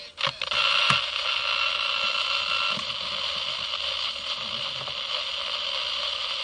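Tetley portable AM/FM clock radio's speaker giving a steady static hiss between stations as its tuning dial is turned, starting with a click about a second in. Faint steady whistles come and go in the hiss.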